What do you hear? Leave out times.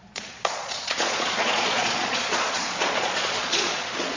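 Loud rustling, crackling and bumping from a body-worn microphone being knocked about and handled.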